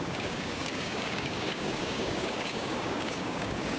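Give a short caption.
Steady hiss of surf washing on a pebble beach, with wind buffeting the microphone.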